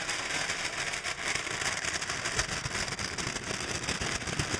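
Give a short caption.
SunChips compostable bag, made of plant-based PLA film, crinkling as it is handled.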